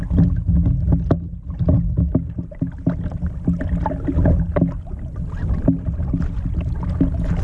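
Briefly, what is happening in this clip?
Wind rumbling on the microphone over water slapping against a small boat. Frequent small knocks and splashes come from the hooked black bass at the surface and the landing net being handled.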